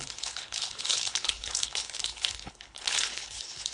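Silver tea-bag pouch crinkling and crackling in the hands in quick, dense bursts as it is pulled at to tear it open; it is not giving way easily.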